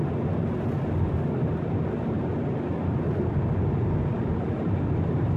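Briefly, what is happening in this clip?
Steady cabin noise of a jet airliner in flight, heard inside the cabin beside the wing engine: a constant low rumble of engine and rushing air.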